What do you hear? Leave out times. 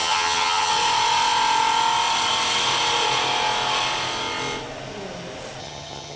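Wood lathe turning a small spindle while a hand-held turning tool cuts into the wood: a loud, steady scraping cut with a whine.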